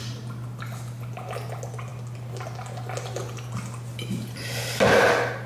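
A person gulping water from a plastic bottle to swallow vitamin pills, with faint repeated swallows, then a sudden loud burst of noise about five seconds in.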